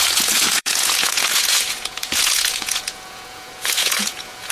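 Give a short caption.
Small plastic bags of diamond-painting drills crinkling and rustling as they are handled, folded and laid out.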